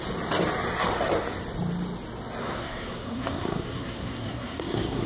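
Domestic cat purring close to the microphone, a steady low rumble. About half a second in there are three brief scuffing noises, the loudest sounds here.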